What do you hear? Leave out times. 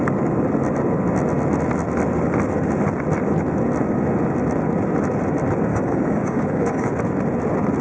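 Airbus A320 jet engines spooling up to takeoff thrust, heard inside the passenger cabin.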